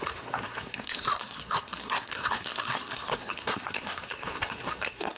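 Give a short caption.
A person chewing food close to the microphone.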